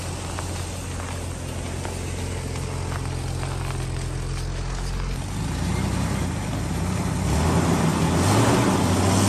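Vehicle engine running with road noise as it drives slowly along a snowy road. A steady low hum swells into a louder rumble and hiss about two-thirds of the way through, then eases back just before the end.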